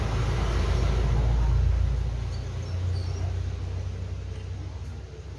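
A low rumble that swells to its loudest about two seconds in, then slowly fades.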